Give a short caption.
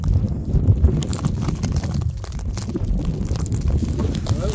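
Low wind rumble on the microphone, with scattered short crunches and knocks from footsteps and phone handling on rough, porous lava.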